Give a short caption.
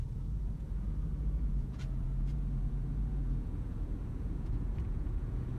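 Cabin sound of a Toyota Auris Hybrid on the road.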